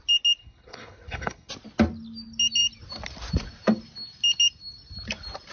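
Handheld paint-thickness gauge giving a short double beep each time its probe takes a reading on the car's paintwork, three times, between knocks and taps as the gauge is handled and set against the body panels; the loudest knock comes about one and a half seconds in.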